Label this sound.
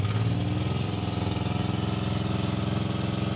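diesel engine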